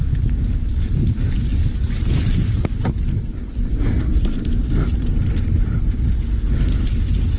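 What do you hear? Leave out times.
Wind rumbling on the camera microphone of a mountain bike riding fast down a rough dirt singletrack, with the bike's frame and parts rattling and knocking over the bumps throughout.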